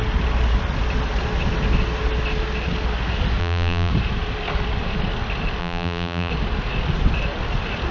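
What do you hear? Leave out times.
Steady wind rush and low rumble from riding a bicycle, heard on a handlebar or helmet camera, with motor traffic running on the road alongside.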